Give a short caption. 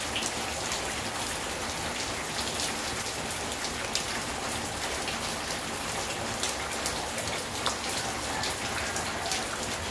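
Steady rain falling on a corrugated metal roof and a wet concrete yard, with many fine drop ticks.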